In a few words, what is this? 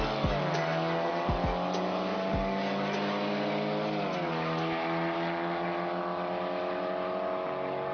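car engine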